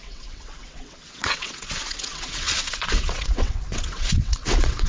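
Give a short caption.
Footsteps crunching irregularly on a loose gravel and rock trail, with scattered clicks and scuffs.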